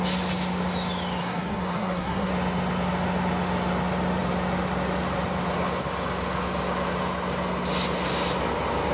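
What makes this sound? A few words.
commuter train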